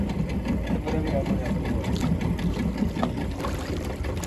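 A 40 hp outboard motor running steadily at low speed, a fast, even mechanical chugging.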